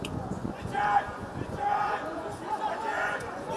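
Footballers' shouted calls carrying across the pitch during play, over open-air stadium ambience; the shouting starts about half a second in and comes in several short calls.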